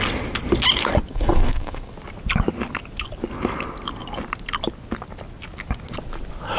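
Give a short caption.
A person eating close to the microphone: irregular wet mouth clicks, chewing and short slurps.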